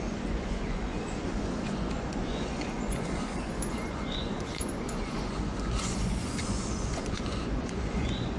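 Two sharp clicks from handling a spinning reel, the louder one about halfway through and a second a few seconds later, with a short hiss between them. A small bird gives a brief chirp every couple of seconds over a steady low background rumble.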